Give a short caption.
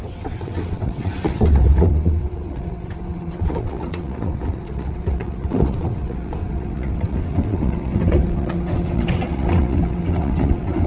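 Rear-loading garbage truck's compactor crushing hard waste: the engine and hydraulics run with a steady tone while the load cracks and crunches in the hopper.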